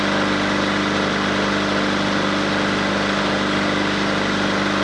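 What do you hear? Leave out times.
Small crawler dozer's engine idling steadily, with an even, unchanging hum.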